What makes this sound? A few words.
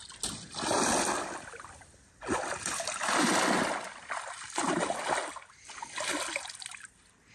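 wading water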